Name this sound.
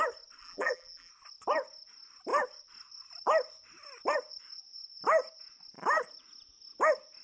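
dog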